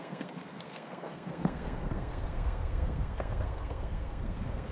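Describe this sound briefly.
Steady rush of river current flowing around a wading angler.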